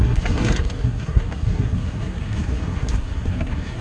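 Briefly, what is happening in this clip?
Wind rushing over a helmet-mounted microphone and mountain bike tyres rolling fast over a dirt trail, with a few sharp knocks and rattles from bumps.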